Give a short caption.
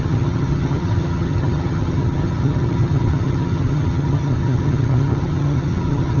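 Turboprop airliner's engine and propeller droning steadily, heard inside the passenger cabin, with the landing gear lowered on the approach. A low hum carries a thin high whine.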